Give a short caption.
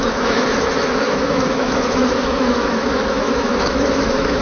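Honeybees of an open hive buzzing: a steady, even hum of many bees.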